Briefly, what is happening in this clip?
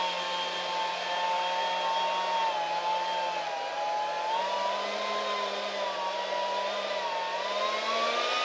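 A 70 mm electric ducted fan (Detrum) on a 4-cell 14.8 V lipo comes on abruptly and runs with a steady whine. Its pitch rises and dips a little several times as the throttle is moved.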